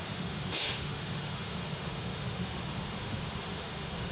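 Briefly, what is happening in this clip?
Wind buffeting the microphone: a steady low rumble that rises and falls in gusts, over a faint hiss of open water.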